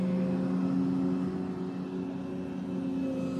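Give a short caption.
Volvo excavator's diesel engine running steadily under working load.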